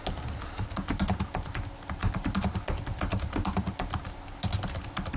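Computer keyboard typing: quick runs of keystrokes as a short command and Enter are typed again and again.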